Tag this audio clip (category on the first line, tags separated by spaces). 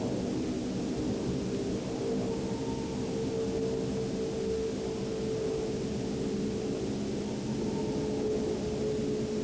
Soundscapes > Nature
weather-data alice-holt-forest natural-soundscape nature field-recording artistic-intervention sound-installation Dendrophone raspberry-pi soundscape data-to-sound